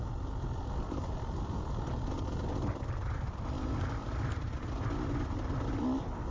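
Dirt bike engine running as the bike rides slowly over a rutted dirt track, a steady low rumble throughout.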